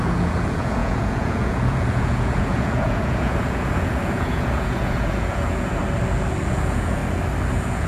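Steady rumble of distant road traffic heard outdoors at night, a low, even wash of noise without distinct events.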